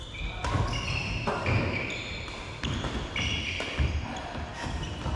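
Badminton rally: sharp racket hits on the shuttlecock every second or so, with shoes squeaking in short high chirps on the court floor.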